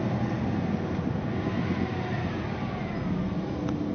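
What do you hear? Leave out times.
Caterpillar C13 ACERT diesel engine of a 2009 NABI 416.15 transit bus under way.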